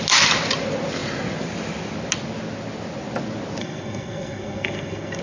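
A Centaur Triple Carbon Elite longbow shot: a sharp snap of the string on release, then a fraction of a second later a louder crack with a short rattling tail as the arrow strikes the ground among the logs, a missed shot. A smaller single click follows about two seconds in.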